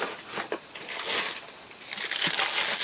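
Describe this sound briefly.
Paper crinkling and rustling as a small paper envelope is handled.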